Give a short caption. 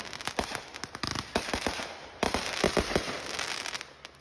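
Consumer firework cake firing in a rapid barrage.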